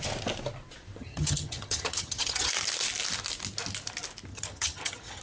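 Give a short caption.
Wrapper of a 2013 Panini Elite basketball card pack being torn open and crinkled by hand, in irregular bursts of crackling.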